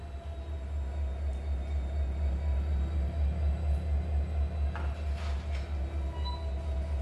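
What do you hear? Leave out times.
Class 65 'GM' diesel locomotive running with a deep steady drone as it creeps up to the coaches to couple on. Over it, a high squeal slowly rises and falls, and there are a few sharp clanks.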